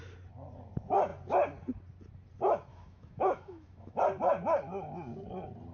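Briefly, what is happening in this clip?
Huskies barking at a mountain lion statue: a string of short, sharp barks.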